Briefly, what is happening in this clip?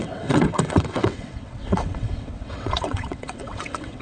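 Gasoline sloshing in a clear plastic tub as an aluminium GY6 cylinder head is set into it for a soak, with irregular knocks and thuds of the metal head and the tub being handled.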